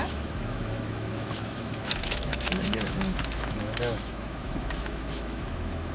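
Vehicle engine idling, a low steady hum inside the cab. From about two seconds in comes a couple of seconds of crisp crackling and rustling as a paper receipt and card are handled.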